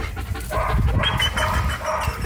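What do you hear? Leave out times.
A wolfdog panting.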